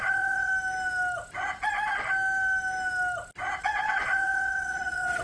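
A rooster crowing three times at an even pace, about two seconds apart. Each crow has a short broken start and a long held note that drops off at the end.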